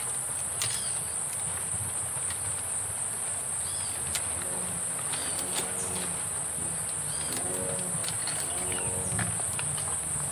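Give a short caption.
Steady high-pitched drone of insects, with light snaps and rustles as ripe robusta coffee cherries are stripped from the branch by hand.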